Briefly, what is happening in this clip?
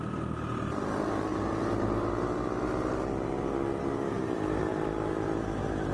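Mini trail bike's small single-cylinder engine pulling under way at street speed, with wind noise.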